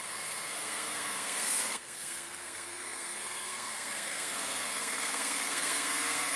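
Praga V3S army truck's air-cooled six-cylinder diesel running hard under load as the truck pushes through a deep mud pit, growing steadily louder, with a brief drop about one and a half seconds in.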